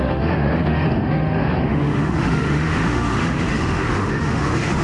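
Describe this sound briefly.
Yamaha YFZ450R sport quad's single-cylinder four-stroke engine running hard under race throttle, its pitch rising and falling as the rider gets on and off the gas.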